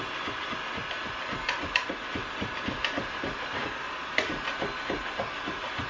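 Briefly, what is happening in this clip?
Electric power tool running steadily with a high whine, as old paint is worked off a staircase, with irregular scraping strokes and a few sharper knocks.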